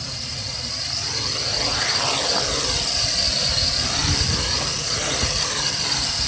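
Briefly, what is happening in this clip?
Traxxas Alias quadcopter's motors and propellers whining in flight, the pitch gliding up and down as it manoeuvres.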